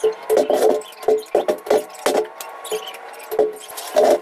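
Irregular clinks and rattles of cut copper motor-winding bundles being handled and dropped onto a metal workbench, each knock ringing briefly.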